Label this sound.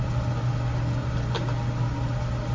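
machine hum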